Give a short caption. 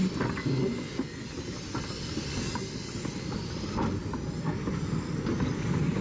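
Denver & Rio Grande Western narrow-gauge steam locomotive 491, its tender and its cars rolling past close by. The rumble of the train is steady, with wheels clicking and clanking irregularly over the rail joints.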